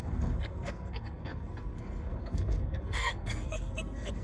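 Steady road and engine rumble inside the cabin of a moving car, with a woman laughing about three seconds in.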